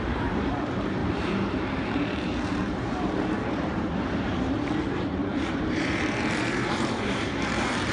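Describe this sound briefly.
Stadium Super Truck engines racing on a dirt track. The engines run loud and continuously, their pitch rising and falling as the drivers rev up and lift off.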